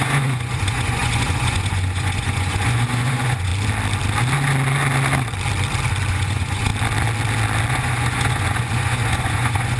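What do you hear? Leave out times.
Flat-bottom V-drive race boat's engine running at high speed, heard close to its stern exhaust pipes, with a steady rush of water and wind.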